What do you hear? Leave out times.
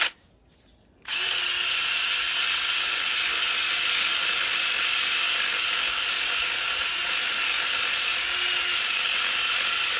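Electric pressure washer running with a steady motor whine over a hiss of spray, rinsing a wheel.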